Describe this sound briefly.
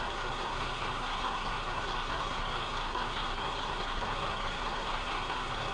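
A boat's inboard engines idling steadily at the dock.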